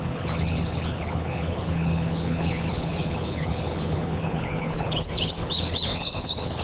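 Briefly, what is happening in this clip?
Indigo bunting singing.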